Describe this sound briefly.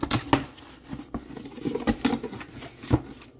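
Cardboard box and its paper packaging being opened and handled by hand.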